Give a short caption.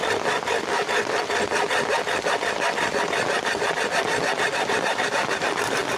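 Handsaw cutting through a forearm-thick piece of very hard, wet wood that has seasoned in its bark.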